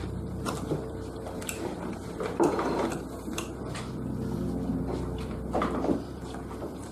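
Metal fork tapping and scraping against a ceramic plate a few times while eating, the loudest clink about two and a half seconds in, over a faint steady hum.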